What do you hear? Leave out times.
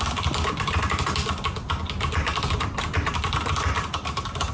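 Fast, continuous touch typing on a compact mechanical keyboard with Cherry MX Brown switches, a quiet, rapid patter of key presses.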